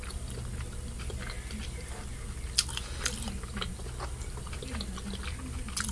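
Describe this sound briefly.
Close-miked chewing and mouth sounds of a person eating spicy noodles: scattered wet smacks and clicks.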